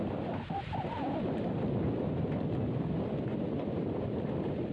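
Wind buffeting the microphone of a camera carried on a moving bicycle, a steady low rumble, with a short wavering call about half a second in.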